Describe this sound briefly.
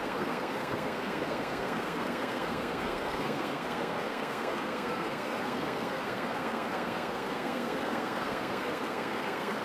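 Shallow, fast river rushing over rocks: a steady, unbroken water noise.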